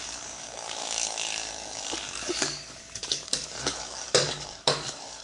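Small plastic wheeled toy clattering on a wooden floor while being handled: a rustling hiss with a scattering of sharp clicks and knocks, several in quick succession in the second half.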